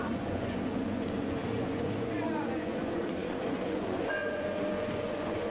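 Detroit People Mover Bombardier Innovia Metro Mark 1 train running along its guideway, heard from inside the car: a steady running rumble with a motor hum that rises gently in pitch. Near the end a steady higher tone comes in suddenly.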